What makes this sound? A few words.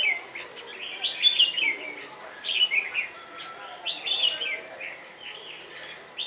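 songbird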